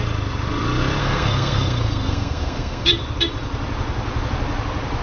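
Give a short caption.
Motorcycle engine running with a low rumble in slow traffic, while vehicle horns honk.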